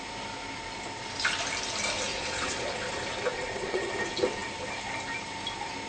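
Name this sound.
dripping liquid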